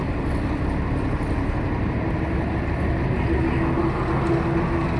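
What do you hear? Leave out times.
Tour boat's engine running steadily under a low rumble.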